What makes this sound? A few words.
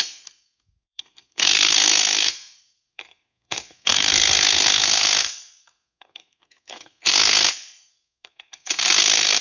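impact driver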